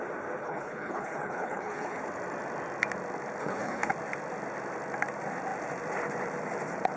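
Steady city street noise with traffic running, and a few short sharp clicks about three, four, five and seven seconds in.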